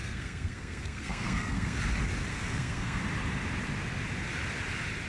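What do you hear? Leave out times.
Small waves breaking and washing up a pebble beach.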